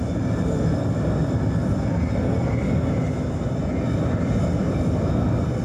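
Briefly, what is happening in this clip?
Steady, loud low rumble of running industrial machinery.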